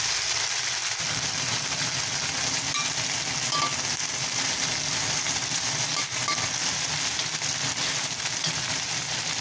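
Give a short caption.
Sliced chicken and onion sizzling in hot oil in a wok while a metal spatula stirs them, scraping and clicking against the wok now and then.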